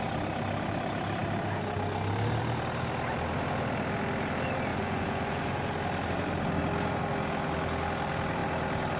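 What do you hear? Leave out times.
Kubota 95-horsepower tractor's diesel engine running steadily as the tractor is driven.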